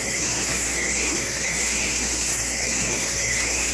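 Slot cars racing round the track: the high whine of their small electric motors rises and falls over and over as the cars pass, over a steady low hum.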